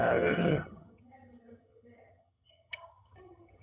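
A man's drawn-out hesitant voice sound for under a second, then quiet faint murmuring with a single sharp click about three seconds in.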